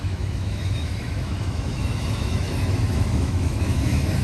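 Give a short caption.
Double-stack intermodal train's well cars rolling past close by: a loud, steady rumble of steel wheels on the rails, with a faint high wheel squeal over it.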